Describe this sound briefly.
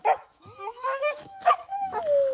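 Siberian husky puppies whining and howling in a string of short and drawn-out pitched calls, some sliding down in pitch, mixed with brief yips and a few sharp clicks. They are excited and impatient to be let out of the car.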